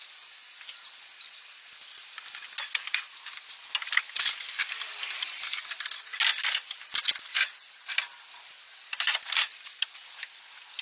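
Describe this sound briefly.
Small metal tools and hardware clinking and rattling, with scattered light knocks on timber, during carpentry work on a wooden roof frame.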